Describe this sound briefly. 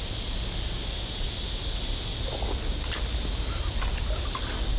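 Steady high-pitched chorus of insects, crickets or similar, over a low rumble, with a few sharp clicks scattered through.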